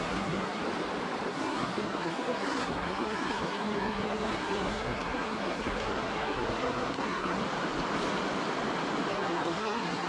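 Steady rush of running creek water.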